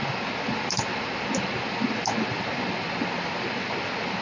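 A few faint computer mouse clicks, one of them a quick pair about a second in, over near silence.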